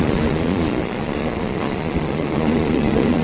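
DEMU passenger train rolling slowly along the platform as it arrives, an even rumble of wheels on the rails and coaches passing close by.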